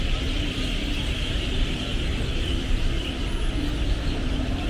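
Steady city road traffic: passing cars and other motor vehicles running continuously, with no single event standing out.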